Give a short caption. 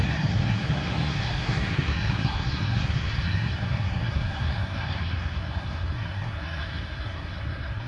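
Jet airliner's engines rumbling with a steady whine on top, fading gradually as the aircraft moves away down the runway.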